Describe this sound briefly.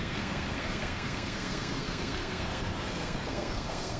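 Steam locomotive hauling passenger coaches past.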